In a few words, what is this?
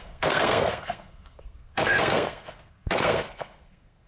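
rifle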